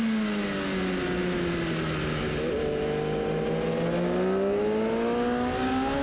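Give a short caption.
Sportbike engine under load.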